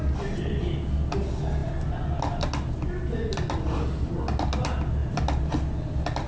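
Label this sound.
computer keyboard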